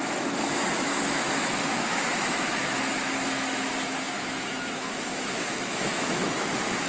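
Ocean surf: waves breaking and washing up the beach in a steady rush, with a faint low hum underneath.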